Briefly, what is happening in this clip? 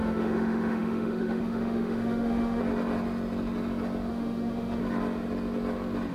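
Yamaha WR250R's single-cylinder four-stroke engine running while the bike is ridden, its pitch shifting with the throttle.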